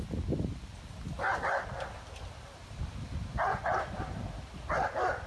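Dog barking at a fence: three quick double barks spread over about four seconds.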